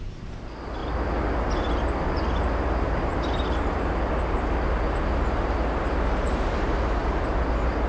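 Steady outdoor rumble: an even noise with a strong low end that swells about half a second in and then holds. Faint short high chirps sound over it now and then.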